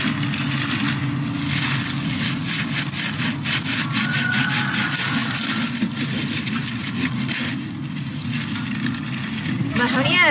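Hand pruning saw cutting through a woody shrub stem close to the ground, in quick back-and-forth strokes that start about one and a half seconds in and stop near the end.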